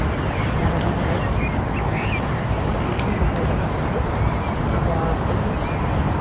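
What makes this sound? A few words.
insect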